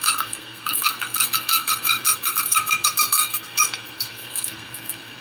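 Chocolate chips shaken out of a stainless steel measuring cup into a foil-lined baking pan: a rapid run of small clinks with a metallic ring from the cup, thinning out and stopping about four seconds in.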